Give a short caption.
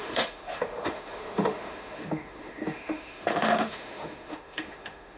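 Light clicks and metallic clinks of small steel valve-gear parts being handled and fitted on an old steam engine.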